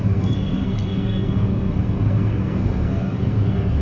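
Steady low hum of background noise, with a faint high tone and two light clicks about half a second to a second in.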